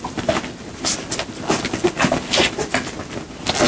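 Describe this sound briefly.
Nursing golden retriever puppies making faint, short squeaks and grunts scattered among small clicks as they feed at their mother.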